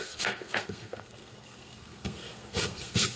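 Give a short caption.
Kitchen knife cutting through a raw Granny Smith apple around its core and striking a plastic cutting board.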